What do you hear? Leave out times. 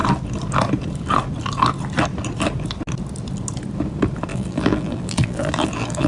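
Close-up mouth sounds of biting and chewing.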